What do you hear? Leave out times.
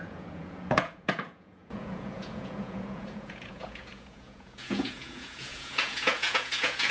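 Plastic clatter of a protein shaker bottle and powder scoop being handled.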